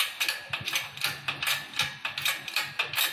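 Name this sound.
ratchet wrench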